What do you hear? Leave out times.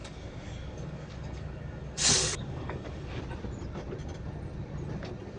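Diesel bus engine running steadily as the bus pulls away and drives on, heard from the driver's seat.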